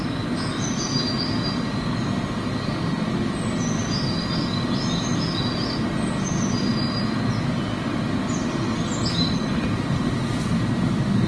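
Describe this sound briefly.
Small songbirds chirping in short high-pitched phrases, played back from a bird video through computer speakers, over a low steady rumble.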